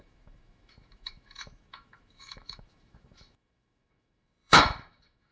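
Light metallic clicks and clinks as the Mosin-Nagant M38 carbine is handled, then a pause and a single loud 7.62×54R rifle shot near the end, dying away quickly.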